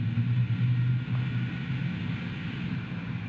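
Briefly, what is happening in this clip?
AH-64 Apache helicopter's engines and rotor running.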